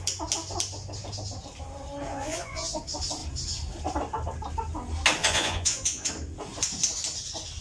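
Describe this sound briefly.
A rooster crowing.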